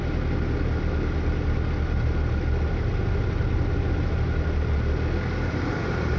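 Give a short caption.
Jeep Wrangler engine running at a slow crawl over rock, a steady low rumble.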